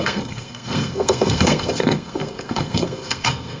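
Irregular plastic clicks and knocks from an HP x360 laptop's bottom casing being handled and lifted away from the chassis, with one sharp snap near the end.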